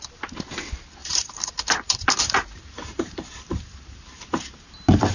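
Metal clinks and rattles of a saw chain, bar nuts and a combination spanner being handled as the chain and bar are refitted on a Stihl MS 391 chainsaw, with a busier flurry of clinks a second or two in and a single dull knock near the end.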